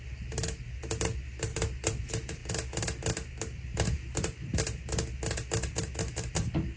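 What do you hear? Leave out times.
Long fingernails tapping quickly on a glass cooktop surface: rapid, light clicks in runs with short lulls.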